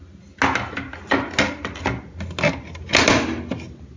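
A string of sharp clicks and clattering knocks from hard fittings being handled, about seven in all over three seconds, the loudest pair about three seconds in.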